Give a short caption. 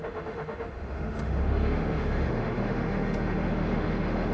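Bobcat skid-steer loader's diesel engine starting.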